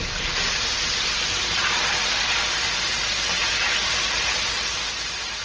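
Food deep-frying in hot oil: a steady bubbling sizzle that fades out near the end.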